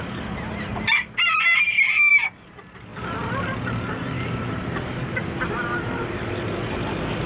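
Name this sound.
rooster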